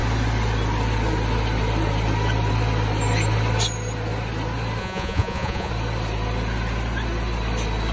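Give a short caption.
Small crawler bulldozer's diesel engine running steadily as it pushes a pile of soil.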